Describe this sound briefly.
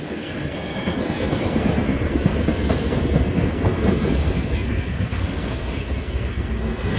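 Freight train passing close by.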